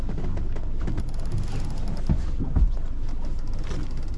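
Steady low rumble of a boat's engine running, with water and hull noise and scattered clicks and knocks.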